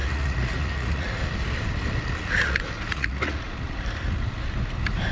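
Wind buffeting the microphone of a cyclist's camera while riding, a steady low rumble, with a few short clicks around the middle.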